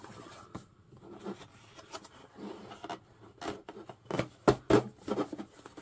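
Hands rubbing and pressing on a pink plastic toy boutique panel as it is worked into place: scraping with scattered plastic clicks and knocks, sharper and closer together a little past the middle.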